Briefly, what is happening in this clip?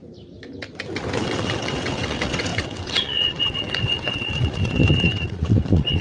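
Domestic pigeons cooing, with wing flaps.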